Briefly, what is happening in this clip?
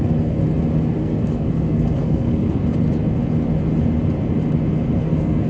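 Airbus A320 cabin noise just after takeoff, heard from a window seat beside the wing: the jet engines at climb power make a steady drone with an even low hum.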